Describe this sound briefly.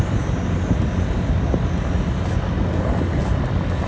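Vehicle on the move: a steady low rumble of engine, tyres and wind noise.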